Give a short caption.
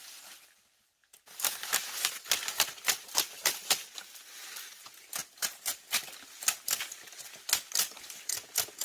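Leafy bamboo branches dragging and rustling over dry leaf litter.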